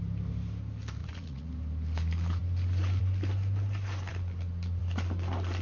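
Items being handled in a packed gift box: faint rustling and light clicks of packaging over a low steady hum.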